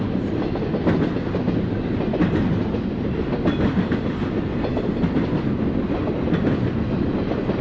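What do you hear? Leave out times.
Union Pacific intermodal freight train rolling past, its double-stack container cars and trailer-carrying cars making a steady loud rumble of wheels on rail with a scattered clickety-clack of wheel clicks.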